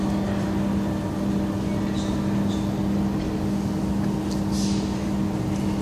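Steady mechanical hum of an underground metro station, with a constant low tone running under an even rumble.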